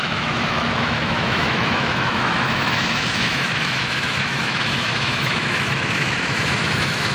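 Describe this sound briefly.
Steady rumble of a passing vehicle.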